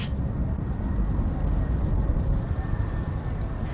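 Steady low rumble of an Atlas V rocket climbing under power, heard from far away, with a faint steady high tone above it.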